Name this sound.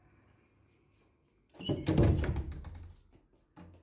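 knocking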